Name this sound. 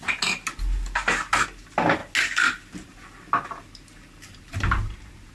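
washing machine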